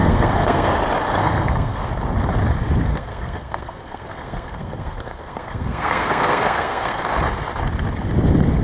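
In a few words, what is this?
skis on snow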